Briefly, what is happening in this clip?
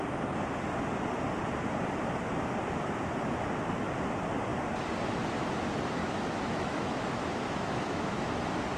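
Waterfall pouring down a rock face into a plunge pool: a steady, unbroken rush of falling water.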